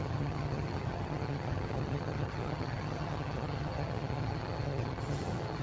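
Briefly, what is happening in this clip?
Heavy forklift engines running while they pull a locomotive onto a flat car.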